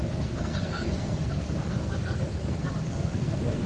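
Steady low outdoor rumble with faint, indistinct human voices in the background.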